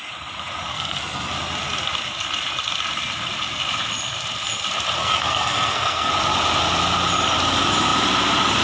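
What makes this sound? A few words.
truck engine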